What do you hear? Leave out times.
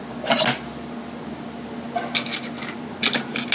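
Plastic LEGO bricks clicking and clattering as they are handled, pressed together and set down on a wooden tabletop: irregular sharp clicks.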